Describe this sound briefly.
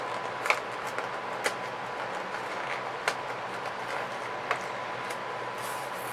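Fingers working open the taped flap of a small cardboard box: scattered light clicks and taps of cardboard being handled.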